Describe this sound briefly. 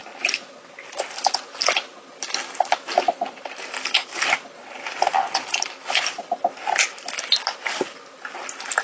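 Bubbly slime being poked, pressed and squeezed by fingers, giving many quick crackling pops and clicks in irregular clusters as its air bubbles are squashed.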